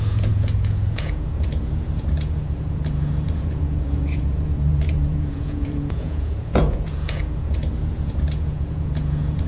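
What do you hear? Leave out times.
Phillips screwdriver working the small terminal screws of a trolling-motor foot pedal's micro switch to free its wires: scattered light metallic clicks and scrapes over a steady low hum.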